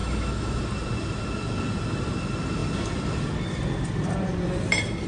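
Steady low rumble of a dining room with a faint steady high tone over it, broken about four and a half seconds in by a single sharp clink of metal cutlery against a plate.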